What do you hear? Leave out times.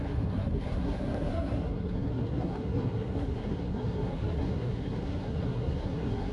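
Passenger train carriage rolling along the track, heard at an open window: a steady rumble of wheels on rails.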